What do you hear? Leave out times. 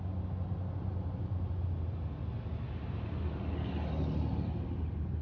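A car driving on the highway, heard from inside: a steady low engine and road drone.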